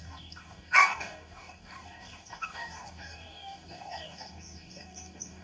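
A dog gives one loud yip about a second in, then a puppy whines in thin, high cries over the next few seconds, with small birds chirping throughout.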